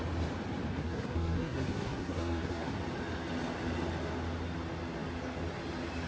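A freight train of autorack car carriers rolls past with a steady rumble of steel wheels on the rails, heaviest in the low range, and a few faint clicks.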